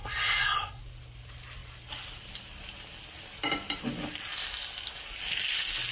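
Oil sizzling as bannock dough deep-fries, the hiss swelling near the end. A short meow sounds just after the start, and a few sharp utensil clicks come about three and a half seconds in as a fried piece is lifted out.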